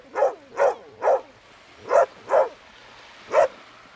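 A dog barking seven times: four quick barks, then a pair, then a single bark near the end.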